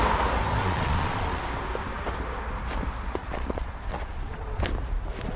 Dubois St, Newburgh, NY, USA - Night Walk on Dubois St
Evening stroll after a snow storm. Zoom F1 w/ XYH-6 stereo mic
New York, United States